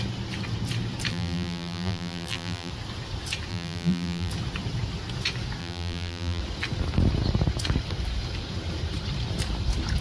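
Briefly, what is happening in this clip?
Two-piece wooden topwater lure walked back and forth on the water surface.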